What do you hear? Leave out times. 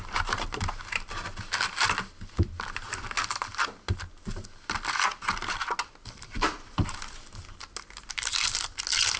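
A cardboard trading-card hobby box being torn open and its foil-wrapped card packs handled and ripped open, with crinkling wrappers and a few knocks on the table.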